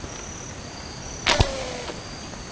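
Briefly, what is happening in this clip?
Fishing slingshot fired.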